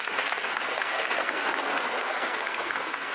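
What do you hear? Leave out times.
Large audience applauding, steady sustained clapping.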